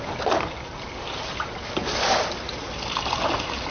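Water running from a pipe into plastic basins and splashing over boiled greens as they are rinsed in a plastic colander, with a louder splash about two seconds in.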